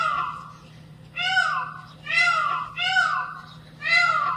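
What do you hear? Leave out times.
Peacock calling.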